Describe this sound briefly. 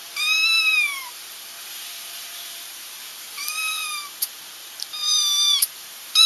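Very young kitten crying.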